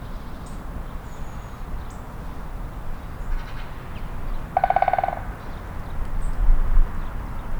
Via Villa Patt, Sedico BL, Italia - rhythmic concert
Woodpecker’s rhythmic concert in a wood (Villa Patt di Sedico, Belluno, Italy)